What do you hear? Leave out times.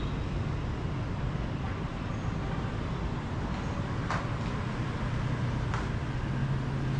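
Steady rumble of street traffic.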